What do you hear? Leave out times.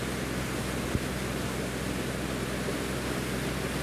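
Riverboat's engine droning steadily under a constant rush of wind and water, with a few faint clicks.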